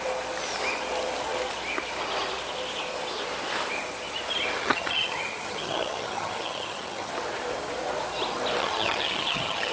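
Outdoor ambience with scattered short bird calls over a steady background hiss, and one light tap about four and a half seconds in.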